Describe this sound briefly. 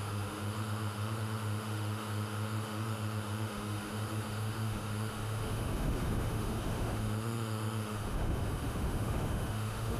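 Yuneec Typhoon Q500+ quadcopter's propellers and motors buzzing loudly over a steady rushing hiss.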